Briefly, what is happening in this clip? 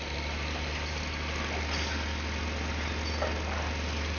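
Steady low mechanical rumble with a noisy hiss and a few scattered clicks.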